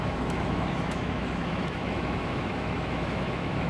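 Fire trucks and an ambulance idling close by, a steady engine drone, with a few faint clicks in the first second.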